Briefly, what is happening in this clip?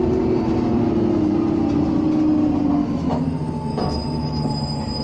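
Irisbus Citelis 18 articulated bus with an Iveco Cursor 8 natural-gas engine and a Voith automatic gearbox, driving in service. The engine and transmission note falls.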